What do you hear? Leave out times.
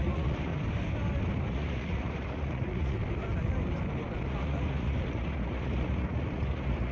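Steady wind and road noise from riding a motorcycle at speed, the rushing air loud on the microphone.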